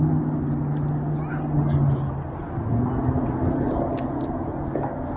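A low, steady mechanical hum holding one pitch, which breaks off about two seconds in and resumes slightly lower.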